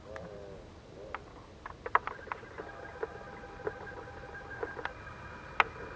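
Handling noise from a camera: scattered sharp clicks and taps, with a faint steady whine of several pitches from about three seconds in until near the end.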